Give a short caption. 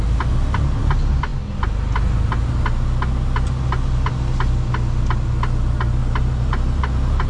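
A Mercedes-Benz Actros truck's diesel engine runs as the truck pulls away and drives, heard from inside the cab.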